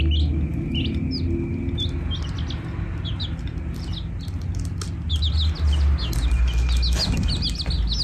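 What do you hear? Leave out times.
Baby chicks peeping.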